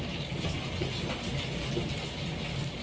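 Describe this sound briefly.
Steady crackling, hissing noise over a low hum, without a break.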